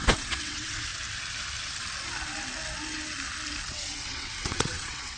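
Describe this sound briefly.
Water spraying from a garden hose: a steady hiss, with a couple of sharp clicks.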